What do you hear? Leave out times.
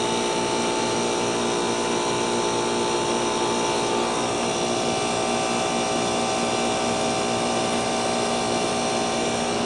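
A 2.5-ton Ruud central air condensing unit running at close range, with its Copeland scroll compressor and condenser fan giving a steady hum of several fixed tones that does not change.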